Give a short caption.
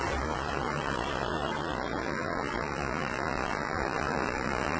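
Small waves breaking and washing up on a sandy beach.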